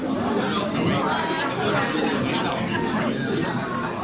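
Crowd chatter: many people talking at once, voices overlapping into a steady murmur with no single speaker standing out.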